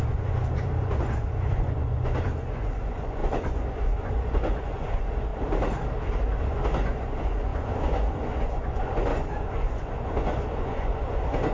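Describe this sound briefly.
Diesel railcar running along the track, heard from inside the car: a low engine drone with the wheels clicking over rail joints.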